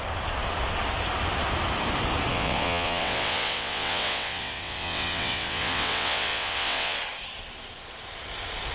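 PKP Intercity EP07 electric locomotive and its passenger coaches passing by, the rushing rail noise building as the train draws level and dropping off about seven seconds in as the last coach goes by.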